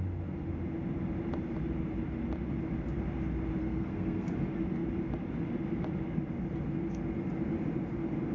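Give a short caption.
Cabin noise of a Boeing 737-800 taxiing, its CFM56-7B engines at idle: a steady hum and rushing noise.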